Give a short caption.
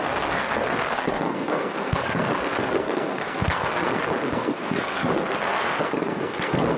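Professional fireworks display at close range.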